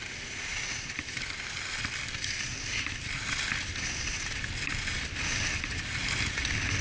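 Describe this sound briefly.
Skis sliding and carving over groomed packed snow.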